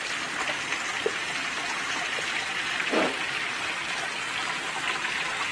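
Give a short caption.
Water of a thin seasonal waterfall trickling and splashing steadily as it slides down a steep rock face.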